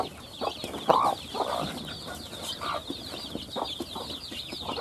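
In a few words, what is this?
chickens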